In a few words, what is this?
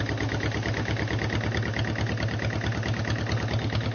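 tractor engine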